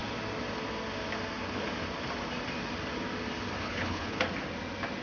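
Hydraulic excavators' diesel engines and hydraulics running steadily, with a low hum that grows stronger near the end as the breaker-fitted CAT 330F lowers its hammer. A few sharp knocks come around four and a half seconds in, one louder than the rest.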